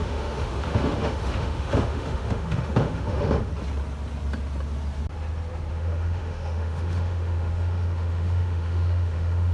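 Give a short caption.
Heavy earthmoving machine's diesel engine running with a steady low drone.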